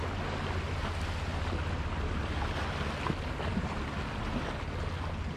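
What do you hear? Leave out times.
Wind buffeting the microphone over small sea waves washing against a rock ledge, a steady noisy wash with a low rumble.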